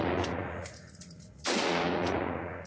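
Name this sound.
rifle gunshots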